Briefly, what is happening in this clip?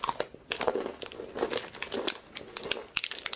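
Crinkling plastic snack wrappers being handled and snipped open with scissors, in an irregular run of rustles and clicks, with crunchy bites and chewing of a crisp snack bar.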